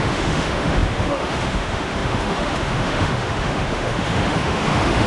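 Steady rush of surf breaking on a rocky shore, with wind buffeting the microphone.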